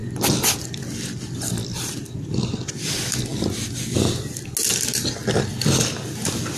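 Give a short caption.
Bichon frisé chewing on a baby's plastic pacifier: irregular clicks and crunches of teeth on plastic.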